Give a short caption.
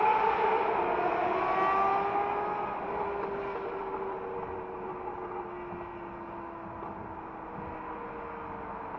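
Motorcycle engine running at cruising speed, its note echoing in a road tunnel.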